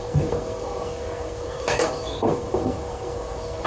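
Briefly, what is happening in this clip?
Irregular light clicks and knocks from desk work at a computer, a few with a dull thump, over a steady low electrical hum.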